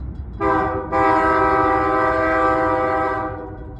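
Diesel locomotive air horn sounding a chord of several notes: one short blast, then a long blast of over two seconds that fades away. A low locomotive rumble runs underneath.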